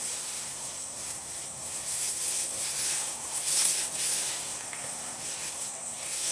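Paint roller being worked back and forth through wet DuraTex roller-grade texture coating on a speaker cabinet, a sticky, crackling hiss that swells and eases with the strokes.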